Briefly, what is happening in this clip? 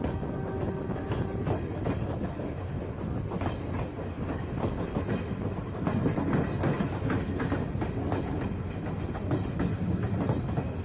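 Railway coach wheels and bogie running along the track at speed.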